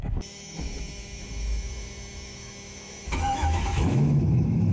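Chevrolet 5.3 L LM7 V8 engine, managed by a Holley Terminator X ECU, cranking on the starter and catching a little over three seconds in, then settling into a steady idle.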